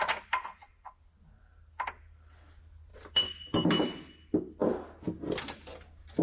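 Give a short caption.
Hand tools clanking and knocking on metal engine parts of a Cat 3406B diesel under teardown, a few strikes ringing briefly.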